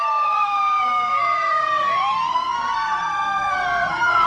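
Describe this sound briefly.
Police siren wailing in slow rising and falling sweeps, several layers overlapping, with brief quick yelp passages now and then. A low rumble comes and goes underneath.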